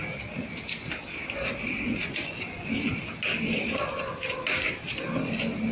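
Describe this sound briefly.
Paper being handled and folded around a pen: light rustling and crinkling with scattered sharp taps and clicks.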